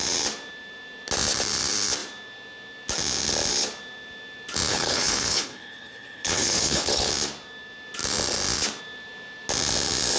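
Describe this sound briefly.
MIG welder laying stitch welds on a steel exhaust pipe.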